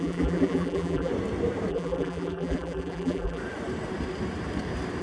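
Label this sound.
train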